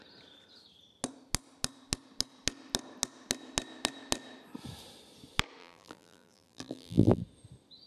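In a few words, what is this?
mallet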